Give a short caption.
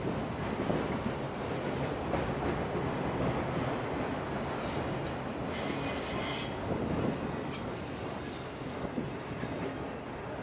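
Freight train of multi-level autorack cars rolling past at close range, with a continuous rumble and clatter of steel wheels on rail.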